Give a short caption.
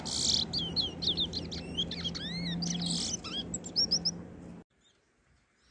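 Two caged twa-twa (seed finches) singing against each other.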